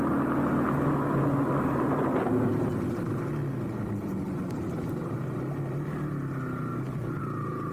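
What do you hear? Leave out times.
Small motorcycle's engine running under way, its pitch rising and falling with the throttle.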